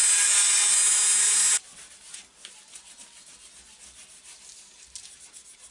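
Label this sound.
rotary tool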